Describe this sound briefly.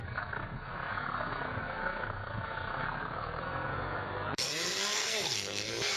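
Sand rail's engine revving hard, its pitch climbing and falling over and over as it runs at and launches off a sand hump.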